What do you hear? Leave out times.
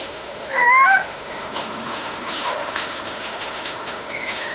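Domestic hen clucking in choppy runs of calls.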